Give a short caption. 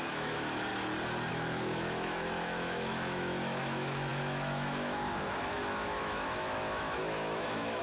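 Junkyard 4.8-litre LS V8 running on an engine dyno through open long-tube headers, a steady engine note with no accessories fitted.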